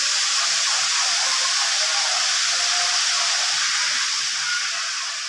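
Steady rushing of water from a waterfall or stream, an even hiss that fades near the end.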